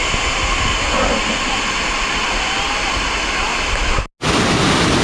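Waterfall rushing as a steady, even wash of falling water. It cuts out for a split second about three-quarters through and comes back a little louder.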